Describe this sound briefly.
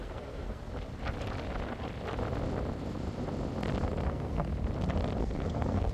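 Wind buffeting the microphone over storm surf breaking on the shore, growing steadily louder.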